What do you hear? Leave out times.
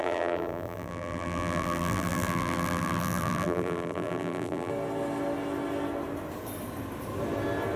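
Freight train's diesel locomotive horn sounding in several blasts.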